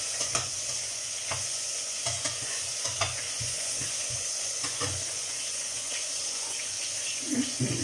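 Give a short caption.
Onion, garlic, lemongrass and tomato sizzling as they sauté in a stainless steel pot, stirred with a metal spatula that scrapes and taps against the pot.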